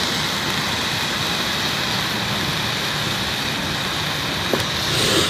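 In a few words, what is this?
frying food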